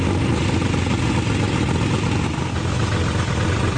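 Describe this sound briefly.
A 1963 Ford Falcon drag car's engine running.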